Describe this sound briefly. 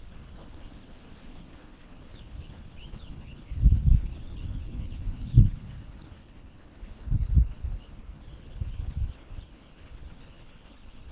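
Insects chirring in a steady, high, finely pulsing trill.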